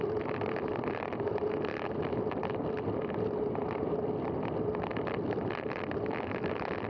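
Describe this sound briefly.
Steady wind and road noise from a road bicycle moving at about 20 mph, picked up by a camera on the bike. It carries a constant hum and a dense crackle throughout.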